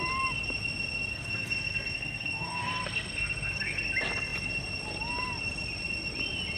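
A young macaque's soft crying coo calls: about three short whimpers, each rising then dipping slightly at the end, a couple of seconds apart.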